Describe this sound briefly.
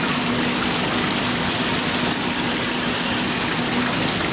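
Steady rushing noise with a constant low hum, unchanging: the ambient sound of an indoor butterfly conservatory.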